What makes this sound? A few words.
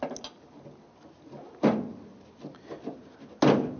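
tailgate handle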